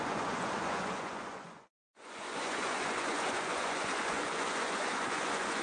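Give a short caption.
Rushing stream water running steadily over riffles.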